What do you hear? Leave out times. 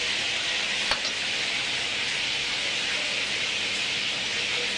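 Steady hissing kitchen background noise.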